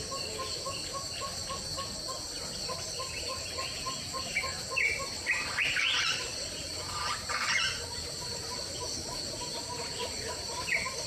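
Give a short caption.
Birds chirping again and again over a steady high insect drone.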